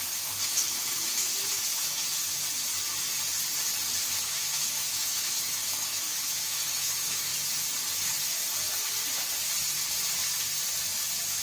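Mandeli (anchovies) coated in rice flour and semolina shallow-frying in hot oil on a tawa over medium heat: a steady, even sizzle.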